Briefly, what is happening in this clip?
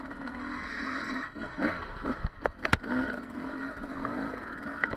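Two-stroke Husqvarna 300 TE enduro motorcycle engine revving up and down under load while climbing over rocks, with sharp knocks and clatter from the bike striking stones.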